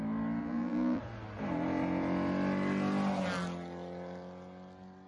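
Race car engine revving hard. It lifts off briefly about a second in, then climbs in pitch again before falling away and fading toward the end.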